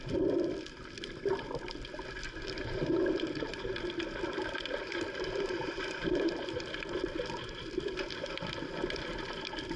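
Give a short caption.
Underwater sound picked up by an action camera held among snorkelers: muffled water rushing and bubbling.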